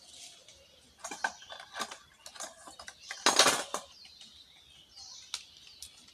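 Hands working in a stainless steel bowl of water: scattered light clinks and scrapes of metal, with a louder noisy rush lasting about half a second about three seconds in.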